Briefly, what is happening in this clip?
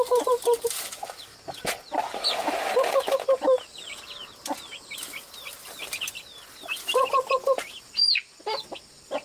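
Young chickens in a bamboo coop: rapid high peeping throughout.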